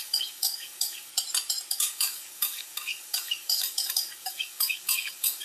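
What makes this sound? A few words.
spoon in can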